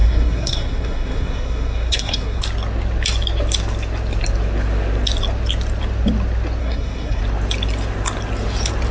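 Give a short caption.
Close-up chewing of food, with irregular wet mouth clicks and smacks, over a steady low hum.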